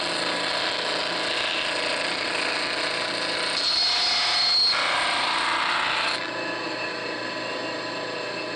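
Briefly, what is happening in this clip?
Small electric saw running steadily as its blade cuts through a foam skull pattern.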